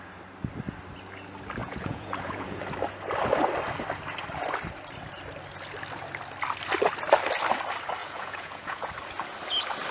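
Kayak paddling: paddle strokes splashing and dripping in slow water, in irregular swells, with small knocks and a single sharp knock near the end.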